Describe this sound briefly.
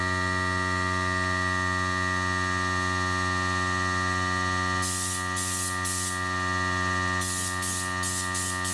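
A steady electrical hum throughout.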